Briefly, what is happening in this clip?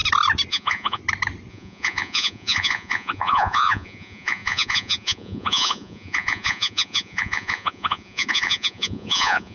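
Watercock lure call.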